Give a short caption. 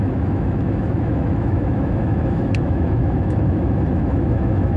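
Steady cabin noise of an Airbus A321 on its landing approach: a constant low rumble of the engines and airflow, heard from a window seat over the wing.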